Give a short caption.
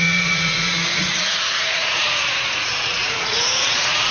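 Angle grinder with a cutoff disc cutting through a thin steel drum. The motor's pitch sags and recovers as the disc bites.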